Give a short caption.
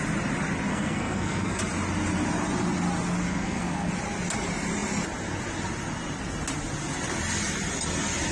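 Steady roadside traffic noise.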